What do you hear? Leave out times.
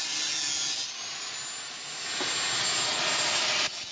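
Angle grinder cutting through a metal pipe: a thin, high motor whine over a harsh grinding hiss. It breaks off and restarts abruptly a few times.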